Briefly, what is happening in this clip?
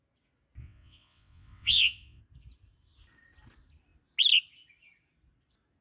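Red-whiskered bulbul calling.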